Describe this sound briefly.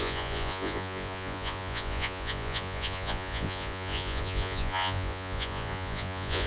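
Close-up chewing and lip-smacking of someone eating cooked snake meat: irregular sharp mouth clicks and smacks, over a steady high whine.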